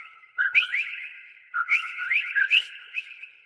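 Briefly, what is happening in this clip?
A chorus of common coquí frogs calling.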